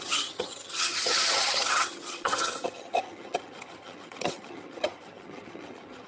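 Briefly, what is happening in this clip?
Lead shot poured from a can into a plastic soda-bottle funnel on top of a pipe.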